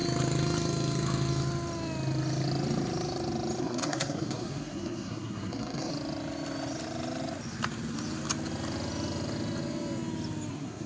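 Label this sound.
voice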